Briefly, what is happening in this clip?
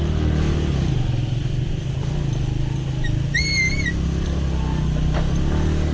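Motorcycle engine running as the bike is ridden over a rough, rocky dirt track.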